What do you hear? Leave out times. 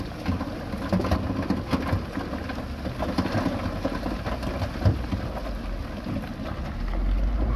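Heavy diesel construction machinery running with a steady low drone while big stones crash and clatter as they are dumped and pushed, giving many sharp knocks throughout.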